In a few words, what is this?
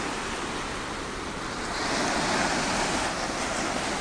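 ocean waves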